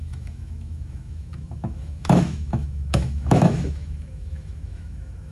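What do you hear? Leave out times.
Clicks and knocks of a 6L90E transmission valve body and its metal parts being handled on a steel workbench.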